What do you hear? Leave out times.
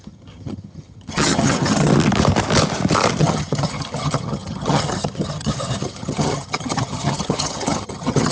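Cardboard delivery box being torn open by hand: ripping cardboard and tape, with crinkling, rustling packaging.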